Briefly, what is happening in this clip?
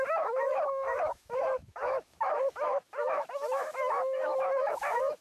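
A pack of beagles baying together on a rabbit's scent, several voices overlapping in a continuous chorus.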